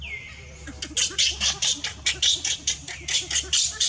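Baby macaque crying loudly: a short falling squeal, then from about a second in a rapid run of shrill screams, about five a second. It is a weaning cry, the baby screaming for milk as its mother pushes it away from her teats.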